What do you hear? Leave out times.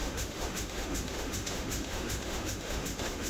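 Continuous mechanical clatter and rumble of running metalworking machinery: a dense, rapid rattling over a low hum, at a steady level.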